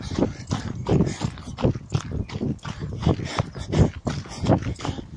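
A runner's footfalls and breathing in a steady rhythm of about three strides a second, picked up by a phone held in the running hand.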